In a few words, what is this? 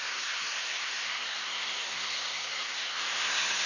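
steam locomotive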